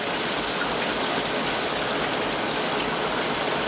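Six-spindle Cone automatic lathe running under load, a heavy flood of cutting oil pouring and splashing over the tooling and work in a steady, rain-like rush with the machining noise underneath.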